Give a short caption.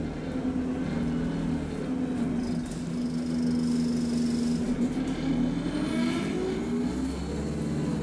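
Alexander Dennis Enviro200 MMC bus's diesel engine and Allison automatic gearbox heard from inside the saloon, pulling steadily under way.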